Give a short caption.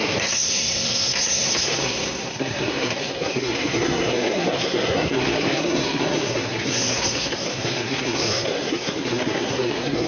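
Container freight train of Koki 104 and Koki 107 flat wagons running past at speed.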